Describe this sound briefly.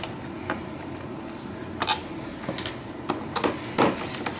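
A small screwdriver and gloved hands working the screws of a laptop's plastic bottom cover: irregular sharp clicks and ticks that come in clusters, with short pauses between them.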